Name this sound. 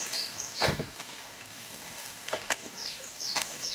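hoe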